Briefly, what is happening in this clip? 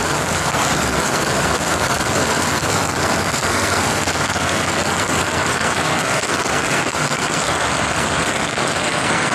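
Steady rain falling, an even hiss of rainfall on the ground, roofs and foliage.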